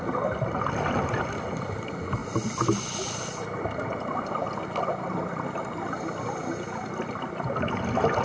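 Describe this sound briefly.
Scuba diver breathing underwater through a regulator.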